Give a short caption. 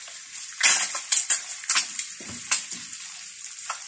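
Egg and bacon frying in a nonstick pan.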